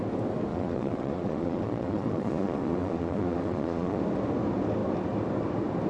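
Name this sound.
noise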